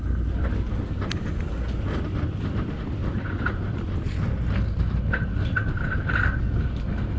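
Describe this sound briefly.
Shopping cart rolling over a hard store floor.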